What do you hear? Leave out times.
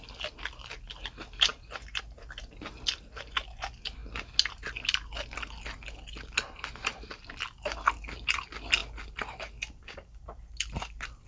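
Close-miked eating sounds: a person biting and chewing a meal of boiled pork slices (suyuk), a dense run of wet clicks and crunches.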